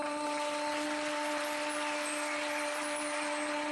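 A female singer holds one long, steady final note into a microphone. Beneath it, a loud wash of hiss-like noise comes in about a quarter second in and grows.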